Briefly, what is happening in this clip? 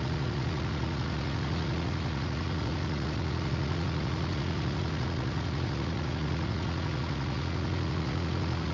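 Boat engine running steadily: an even, low drone with several steady tones, unchanging in pitch and level.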